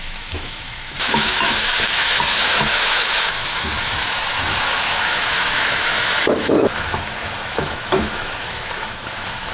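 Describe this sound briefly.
Cooking in a pan: a utensil scrapes and stirs food in quick strokes.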